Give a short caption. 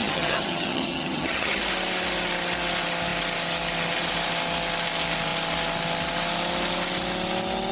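NHS 450 wood chipper running steadily while brush is fed in, a constant engine-and-rotor hum.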